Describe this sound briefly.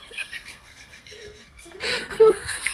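People laughing and snickering.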